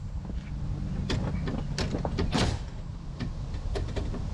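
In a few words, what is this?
motor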